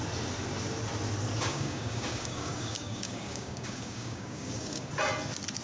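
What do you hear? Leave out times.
Chef's knife cutting up a fish on a wooden cutting board, chopping through the belly bones: irregular sharp clicks, crunches and knocks of the blade against bone and board, over a steady low hum.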